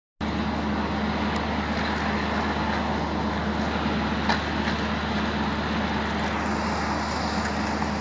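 Steady low motor hum under an even hiss, with two sharp clicks, one about halfway through and one near the end.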